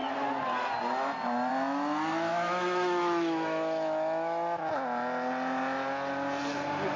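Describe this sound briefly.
BMW E36 3 Series race car's engine at racing revs.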